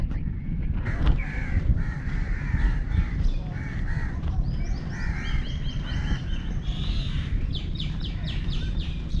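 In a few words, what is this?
crow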